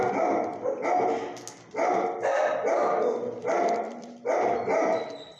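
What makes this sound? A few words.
dog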